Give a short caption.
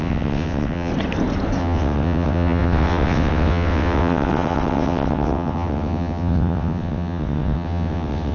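Road traffic: a car passes.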